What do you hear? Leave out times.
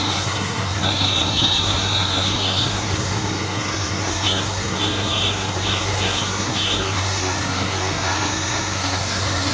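Speedcraft spray-injection pothole repairing machine at work: its engine runs steadily under a loud rushing hiss from the boom nozzle blasting emulsion and stone chippings onto the road.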